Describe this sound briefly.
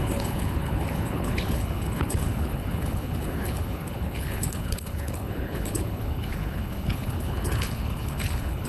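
Street background noise picked up by a handheld phone while walking, with scattered clicks and light handling knocks.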